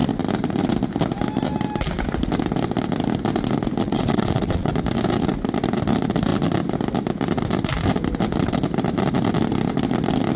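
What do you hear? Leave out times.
Fireworks display in a dense barrage: low comets, fountains and aerial shells firing one over another in continuous rapid bangs and crackle, with no break.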